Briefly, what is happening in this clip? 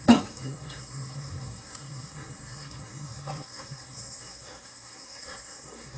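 Kitchenware clinking and knocking now and then, with a handful of sharper strikes, over a steady high-pitched insect chorus.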